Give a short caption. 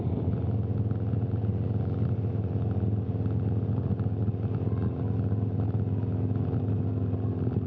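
Camera motorcycle's engine running steadily at low speed close to the microphone, with an even rush of wind and road noise.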